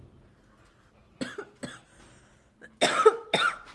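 A woman coughing from a lungful of cannabis blunt smoke: two short coughs about one and a half seconds in, then two louder, harder coughs near the end.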